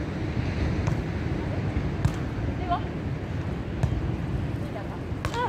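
A volleyball being struck by hands and forearms in a beach volleyball rally: four sharp smacks about one to two seconds apart, the second and last the loudest.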